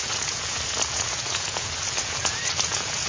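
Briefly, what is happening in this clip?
Steady rain falling: an even hiss sprinkled with many small drop ticks.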